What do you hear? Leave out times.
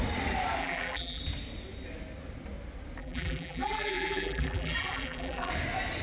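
Volleyball rally.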